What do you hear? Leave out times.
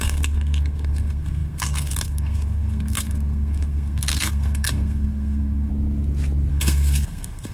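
Dry bamboo leaf litter and stalks crunching and crackling underfoot and under hand, with scattered sharp cracks.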